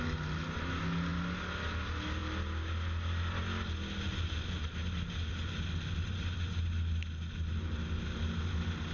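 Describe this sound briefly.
Bomber stock car's engine running hard around an oval.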